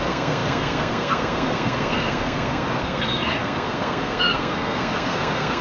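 Steady wash of ocean surf, with several short, high bird chirps scattered through it.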